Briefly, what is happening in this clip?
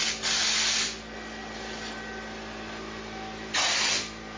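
Compressed-air spray gun spraying paint: a loud hiss that starts and stops with the trigger.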